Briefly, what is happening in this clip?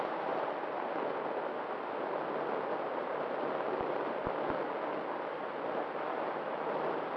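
Wind rushing past the onboard camera of a radio-controlled plane in flight, with its motor and propeller running steadily.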